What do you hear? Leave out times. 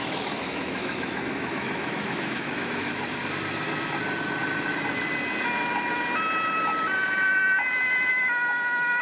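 German ambulance two-tone Martinshorn siren alternating high and low notes over traffic noise.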